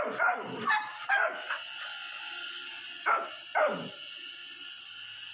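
Dog barking in short, sharp barks: four quick barks, then two more about two seconds later.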